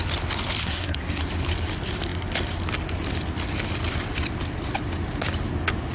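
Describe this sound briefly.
Crackling and rustling of leaves and berry stems being handled.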